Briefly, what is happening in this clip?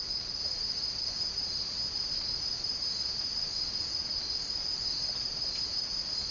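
Night-time rainforest insect chorus: a dense, steady, high-pitched trilling that pulses slightly and never lets up.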